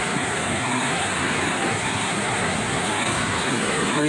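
Steady rushing wind noise on the microphone. A brief low voice sound comes near the end.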